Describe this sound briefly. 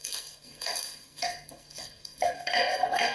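Chef's knife slicing through a baked flaky puff-pastry pie crust, the pastry crackling and crunching in irregular bursts, with the blade scraping on the ceramic plate.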